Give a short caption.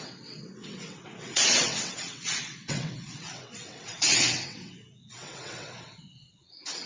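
A kalaripayattu practitioner working fast through a Thekkan Kalari form.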